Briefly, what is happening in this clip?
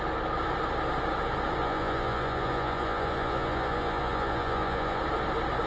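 A car engine idling steadily, heard from inside the cabin, with no change in pitch or level.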